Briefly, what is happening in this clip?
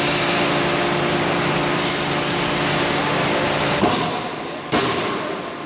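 Anyang 5-ton closed-die forging hammer striking a red-hot workpiece.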